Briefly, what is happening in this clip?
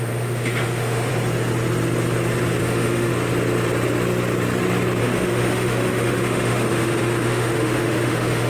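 Antique Eck Hurricane electric fan with brass blades spinning up and running.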